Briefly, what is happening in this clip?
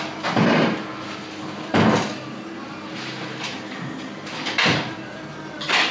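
Dull thumps and knocks on a wooden cutting board as a bacon-wrapped rabbit roll is rolled and pressed by hand, about seven in all.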